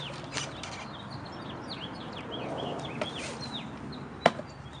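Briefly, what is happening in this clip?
Songbirds chirping over and over in quick, short falling notes, with a faint steady low hum beneath them.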